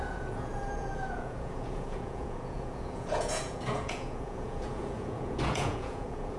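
Spoon and fork clinking and scraping on a dinner plate while someone eats, with a few sharp clinks about three, three and a half and five and a half seconds in, over a steady background hum.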